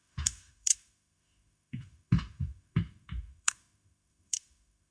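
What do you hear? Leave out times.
Scattered soft thumps and sharp clicks.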